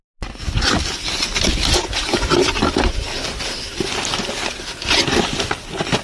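Plastic courier bag and cardboard box being handled and opened by hand: crinkling, rustling and scattered light taps and knocks.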